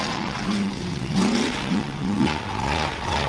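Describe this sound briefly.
Ultra4 off-road race buggy's engine revving hard.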